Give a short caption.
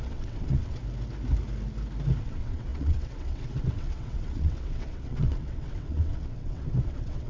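Rain on a car's windshield heard from inside the cabin over the low, steady rumble of the car.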